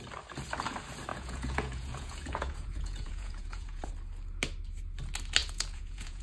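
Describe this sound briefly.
Pink gym chalk blocks squeezed and snapped by hand, crumbling into chunks and powder: a steady dry crunching broken by irregular sharp cracks as pieces break off.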